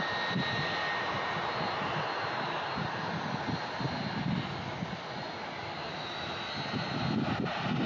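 Jet airliner engines at the airport: a steady rushing noise with a high whine that fades slowly. Wind buffets the microphone in gusts, most strongly near the end.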